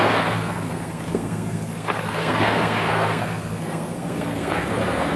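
A boat engine running steadily with a low hum, with rushing washes of sea water coming and going over it.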